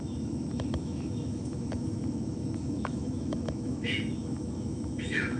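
Jungle babbler (seven sister bird) giving two short, harsh calls, about three and a half seconds in and again near the end, over a steady high-pitched hum and a few faint clicks.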